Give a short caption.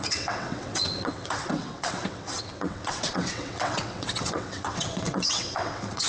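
Table tennis ball in a long rally.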